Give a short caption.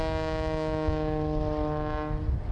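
Aerobatic monoplane's piston engine and propeller running overhead.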